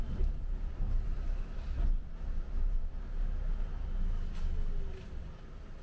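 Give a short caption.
Cabin sound of a moving city bus: a steady low rumble from the drivetrain and road, with scattered bits of voices.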